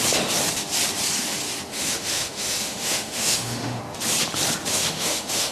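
Hand brush scraping in short, scratchy strokes, a few a second, over freshly laid bricks and mortar: the wet joints are being brushed off after bricklaying.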